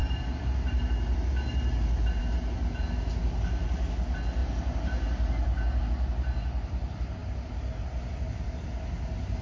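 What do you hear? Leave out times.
Diesel-hauled freight train passing close by, its locomotives and wheels rumbling on the rails.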